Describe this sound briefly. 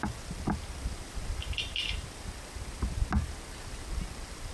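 Metal sheep-pen hurdles being handled: a few sharp separate clicks and knocks.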